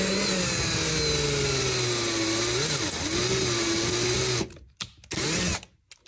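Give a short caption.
Handheld power drill turning a number 31 carbide drill bit, cutting a cross-pin hole through a nitrided gas block and AR barrel.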